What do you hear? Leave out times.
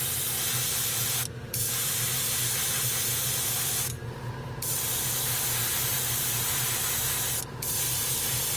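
Airbrush spraying paint in long hisses, broken by about half a dozen brief pauses where the trigger is let off, over a steady low hum.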